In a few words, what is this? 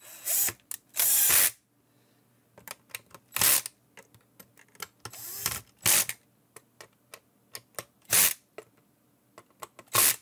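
cordless drill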